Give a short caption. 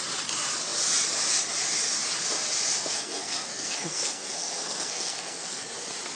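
Empty cardboard box pushed by a toddler and sliding across a concrete floor, a steady scraping hiss that swells and fades with the pushing.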